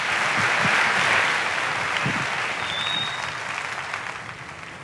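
Audience applauding, swelling about half a second in and then dying away over the next few seconds.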